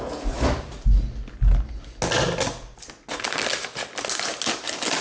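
Two dull thumps, then a silvery plastic bag of baking chips being crinkled and pulled open, crackling in quick dense bursts from about two seconds in.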